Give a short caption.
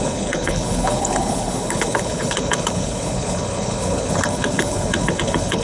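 Steering-wheel control buttons clicking as they are pressed to scroll the dashboard display menus.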